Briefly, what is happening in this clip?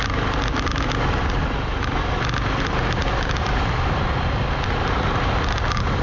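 Steady wind rush on the microphone of a moving Honda motorcycle, with the bike's engine and road noise beneath it.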